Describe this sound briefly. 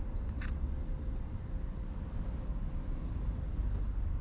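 Steady low outdoor rumble.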